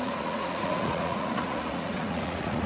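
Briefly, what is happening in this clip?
Fire trucks on an emergency run.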